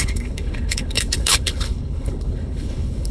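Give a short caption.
Peel-off lid being pulled from a small plastic dipping-sauce cup.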